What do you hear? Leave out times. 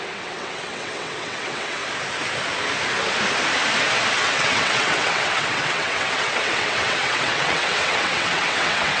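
Märklin HO model trains rolling on metal track: a steady rushing rumble of wheels on rails with an on-and-off low motor hum.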